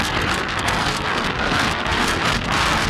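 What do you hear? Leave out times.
Steady wind rushing and buffeting over the microphone of a moving bike, mixed with road and traffic noise.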